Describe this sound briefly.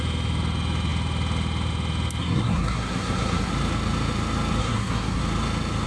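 Honda EU7000is inverter generator's fuel-injected single-cylinder engine running steadily on its first break-in run.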